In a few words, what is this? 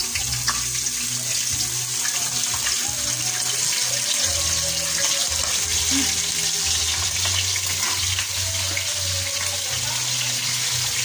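frying bacon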